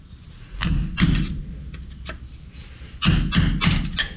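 Hammer striking a screwdriver wedged against a truck's PTO output shaft seal to knock the seal out: two blows about a second in, then four quicker blows near the end.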